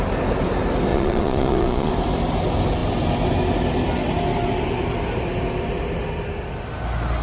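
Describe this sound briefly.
Large farm tractor's diesel engine running steadily as it tows a heavy carnival cart slowly past.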